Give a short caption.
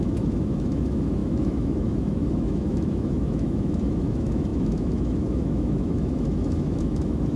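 Cabin noise of a Boeing 737-400 on its takeoff roll.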